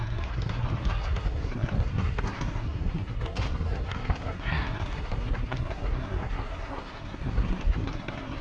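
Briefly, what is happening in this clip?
Wind buffeting the microphone with the heavy rumble of a mountain bike descending rough trail at speed, with constant short knocks and rattles from the bike over rocks.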